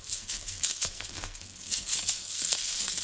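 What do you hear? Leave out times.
A cat playing with a ribbon cat-teaser: scratchy rustling and clicking as paws, claws and the ribbon rub on a fabric mat.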